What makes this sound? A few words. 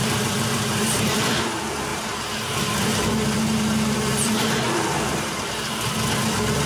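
car engine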